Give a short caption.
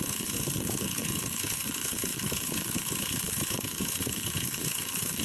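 Small motor of a spinning LED light-up toy running steadily, its whirring blades making a continuous rough whir that starts abruptly.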